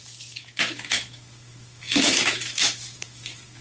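A few brief, quiet rustling and crinkling noises, spaced out over a faint steady low hum.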